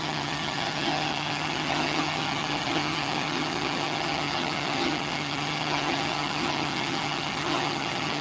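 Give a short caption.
Diesel engines of heavy construction machinery running steadily.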